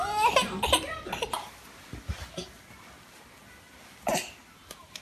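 A baby's high, wavering squeal and fussing in the first second and a half, then quiet with a few faint scuffs. A short noisy vocal burst comes a little past four seconds in.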